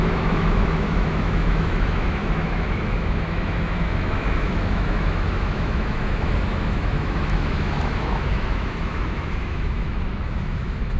Zhongzheng Dist.Taipei - walking in the Street
Walking in the small streets, Traffic Sound, Binaural recordings, Zoom H4n+ Soundman OKM II